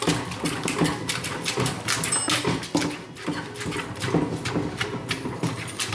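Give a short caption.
Wooden pestle pounding shredded green papaya and tomatoes in a clay mortar.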